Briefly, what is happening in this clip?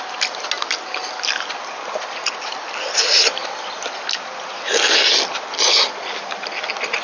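Close-miked chewing of gukbap.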